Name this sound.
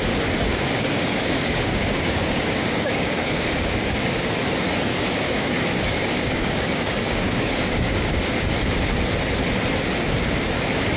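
river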